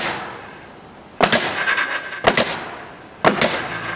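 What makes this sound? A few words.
jigsaw and stapler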